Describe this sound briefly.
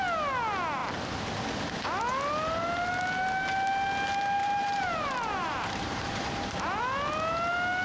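Outdoor public warning siren sounding for a major tsunami warning: three long wails, each rising in pitch, holding.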